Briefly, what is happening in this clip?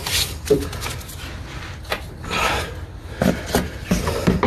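Fiat 500's plastic underbody inspection panel being worked loose with a screwdriver and gloved hands: irregular scraping and rubbing of plastic against the car body.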